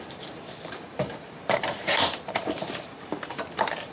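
Sliding paper trimmer cutting a strip of paper: a short, sharp scrape of the blade about two seconds in, with smaller taps and rustles of the paper being handled around it.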